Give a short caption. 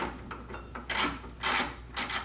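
Ratchet wrench with an extension and 10 mm socket clicking in short runs as the coolant tank's mounting bolts are loosened.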